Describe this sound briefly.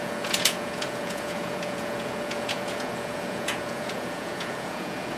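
Film being threaded by hand through a 70mm projector: scattered sharp clicks and snaps of film, sprocket keepers and rollers.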